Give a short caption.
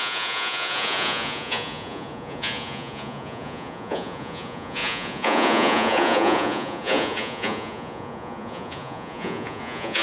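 MIG welder laying a series of tack welds joining steel pipe legs to a steel plate box: short bursts of welding arc.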